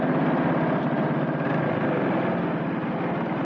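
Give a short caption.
Honda CB400SS's air-cooled single-cylinder engine running steadily at low revs.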